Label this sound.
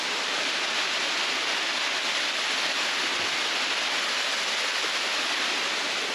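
waterfall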